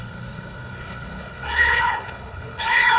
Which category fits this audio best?
Soundscapes > Nature